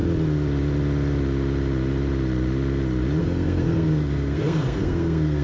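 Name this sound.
motorcycle engine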